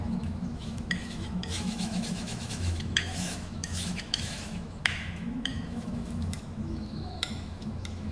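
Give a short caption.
Metal palette knife scraping and spreading oil paint across a wooden palette, in bursts of rasping strokes, with several sharp clicks of metal or tubes against the wood.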